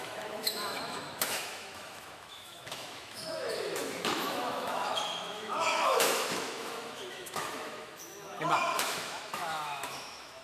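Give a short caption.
Badminton rackets striking a shuttlecock during a doubles rally: a series of sharp smacks that echo in a large hall, over continual voices of players and spectators.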